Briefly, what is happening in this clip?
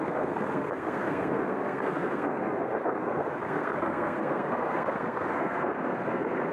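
Steady wind noise rushing over a head-mounted camera's microphone as the wearer moves along the trail.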